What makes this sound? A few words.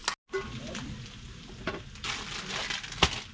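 sizzle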